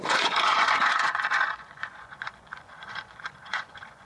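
Riderless longboard's urethane wheels rolling on concrete after a push: a loud rolling rumble-hiss for about a second and a half that then drops away as the board rolls off, leaving scattered light ticks.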